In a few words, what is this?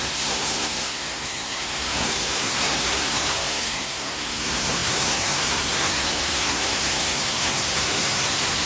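waterfall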